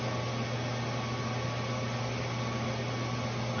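APC Symmetra LX UPS running, a steady low hum with an even hiss of cooling-fan air.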